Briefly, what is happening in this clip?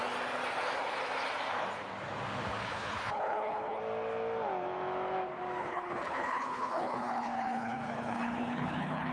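Several cars driving past on a race track one after another, engines climbing in pitch as they accelerate and dropping back at gear changes.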